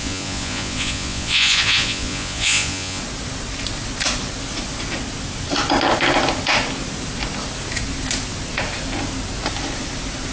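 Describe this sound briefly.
Small RC car parts (ball bearings, washers, a steel pin) being picked up and fitted by hand into a 3D-printed plastic part: scattered light clicks and clatter.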